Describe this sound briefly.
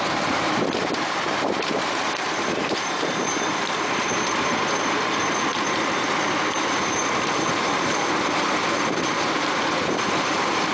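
Fire engine pump running steadily while a hose stream sprays water onto the burning house: a constant rushing noise with scattered knocks and pops.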